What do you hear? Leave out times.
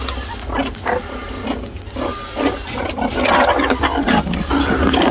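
Meerkats making short, irregular threat calls, an adult warning off the keeper's hand near its newborn pups.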